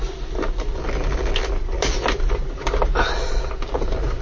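Plastic trim clips of a Ford Mondeo Mk5 door panel being worked loose by hand: faint scattered clicks and creaks, with one sharp snap about two seconds in. The clips are very tight.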